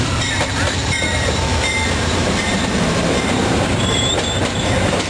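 Amtrak passenger train passing close by: the diesel locomotive's rumble and then its stainless-steel coaches rolling over the rails, steady and loud, with brief high-pitched wheel squeals.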